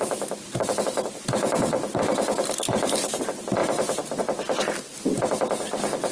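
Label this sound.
foil rubbing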